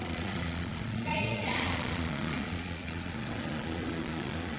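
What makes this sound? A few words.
voice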